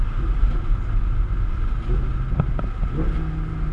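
Audi R8 engine and road noise heard inside the cabin while driving, a steady low rumble. About two seconds in, the engine settles into an even drone, with a couple of brief knocks around the same time.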